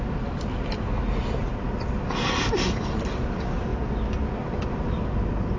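A man chewing a mouthful of fried chicken sandwich with his mouth closed, with small soft mouth clicks and a breathy exhale through the nose about two seconds in, over a faint steady hum.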